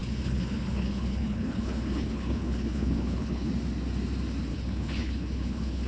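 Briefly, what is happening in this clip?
Sany SY80 excavator's diesel engine running steadily while it works, with a few sharp cracks along the way.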